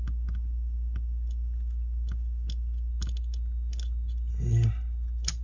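Irregular small sharp clicks and ticks of a plastic prying tool working an iPad Mini's stuck digitizer loose from the frame, with a louder click near the end, over a steady low hum. A short murmured voice sounds about three-quarters of the way through.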